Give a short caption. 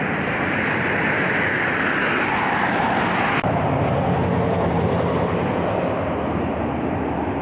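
Jet airliner passing by.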